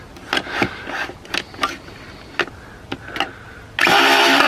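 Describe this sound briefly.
DeWalt cordless drill/driver with a collated screw-feed attachment driving screws into pallet wood.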